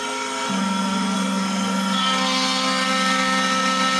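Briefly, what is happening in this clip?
Shapeoko 3 CNC router's spindle running at 16,000 rpm.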